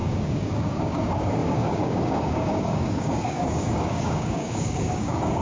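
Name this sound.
train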